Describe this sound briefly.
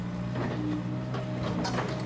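Komatsu PC200 hydraulic excavator's diesel engine running steadily under working load as it swings and digs.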